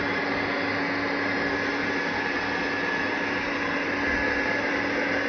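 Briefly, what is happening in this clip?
Steady machine hum with a constant hiss and a low steady tone, unchanging in pitch and level.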